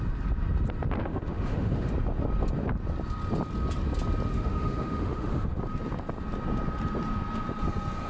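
Road vehicle noise with wind buffeting the microphone: a loud, steady low rumble. A steady high tone joins about two and a half seconds in and holds.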